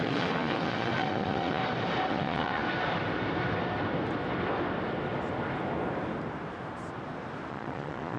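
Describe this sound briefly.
MSC Air Cargo Boeing 777 freighter taking off, its twin jet engines at takeoff thrust: a jet roar that builds as the plane rolls and climbs away, with an engine whine slowly falling in pitch as it passes.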